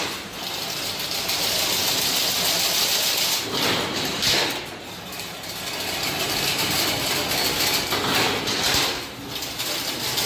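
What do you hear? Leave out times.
Automatic chain link fence machine running.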